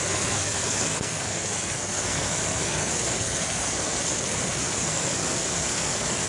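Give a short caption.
Torrential hurricane rain pouring onto pavement and parked cars.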